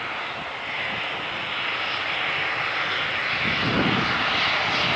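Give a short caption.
Embraer 190 airliner's twin General Electric CF34-10E turbofan engines at touchdown and on the landing rollout: a steady rushing jet noise that grows louder as the aircraft comes along the runway.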